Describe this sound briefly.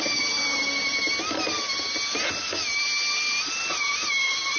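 Angle grinder with a strip disc cleaning steel box tubing, heard very faintly, its motor whine dipping and rising in pitch as the disc is pressed on and eased off.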